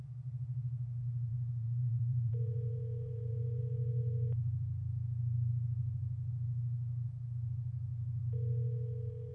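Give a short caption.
Telephone ringback tone.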